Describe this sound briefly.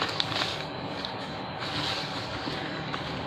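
Banknotes rustling and flicking as they are counted through by hand, with small clicks and light crinkling of a plastic bag.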